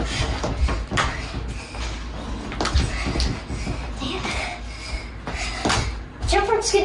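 A child skipping rope on carpet: soft, muffled thuds of feet landing and the rope striking the floor, with a few sharper clicks. A child's voice starts near the end.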